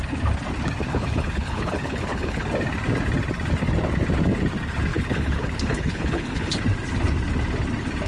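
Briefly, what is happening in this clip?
Boat's engine running steadily at low speed, a low rumble heard from inside the hull. A few light clicks and taps sound over it.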